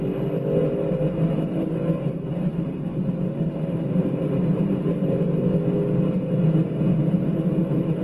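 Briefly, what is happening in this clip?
Audi RS6's twin-turbo V8 under full throttle, heard from inside the cabin, pulling hard from about 90 to nearly 290 km/h. The engine note climbs and drops back at each upshift of the eight-speed automatic, the shifts spacing out as speed rises.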